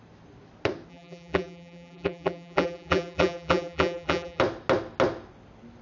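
Sharp tapping on a glass window pane, about a dozen taps. Two spaced taps come first, then a steady run of about three a second that stops suddenly.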